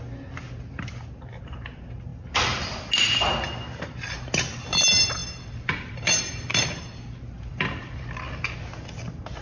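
Metal clinks and clanks from tools and a steel shock absorber strut being handled, several sharp strikes between about two and a half and seven and a half seconds in, some ringing briefly, the loudest about four and a half seconds in.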